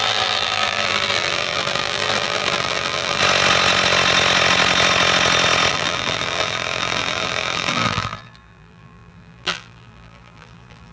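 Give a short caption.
Stihl 056 two-stroke chainsaw with a 36-inch bar running steadily out of the cut.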